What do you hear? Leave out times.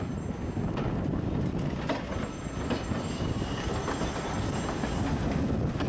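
Heritage railway passenger coaches rolling past, a steady rumble with wheels clicking over the rail joints.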